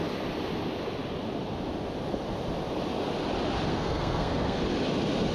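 Ocean surf washing against shore rocks, with wind buffeting the microphone; the wash grows louder about three seconds in.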